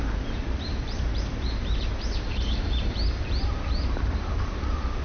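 A small bird singing a quick run of about a dozen short, high chirps, roughly four a second, that stops a little past the middle, over a steady low outdoor rumble.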